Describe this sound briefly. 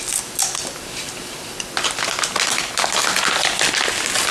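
Close-up chewing of a bite of spicy teriyaki beef jerky.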